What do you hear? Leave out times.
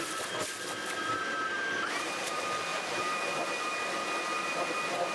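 Cecotec Conga Rockstar 10000 Nebula cordless stick vacuum running over a carpet mat: a steady motor whine over the brush noise.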